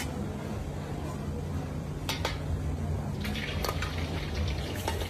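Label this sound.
frying oil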